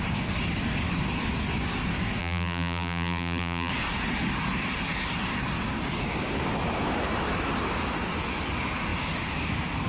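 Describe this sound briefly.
Boeing 757-200 jet engines at takeoff thrust, heard from behind as the airliner rolls down the runway and climbs away: a steady rumble with a broad hiss over it.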